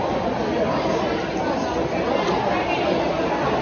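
Steady background chatter of many people talking at once in a busy food court, no single voice standing out.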